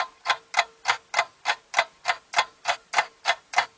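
Clock ticking, an even tick about three times a second, with a faint steady tone underneath: a waiting-time ticking clock.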